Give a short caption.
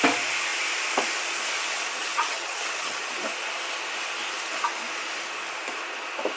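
Shredded cabbage and onion frying in a nonstick pan, a steady sizzle.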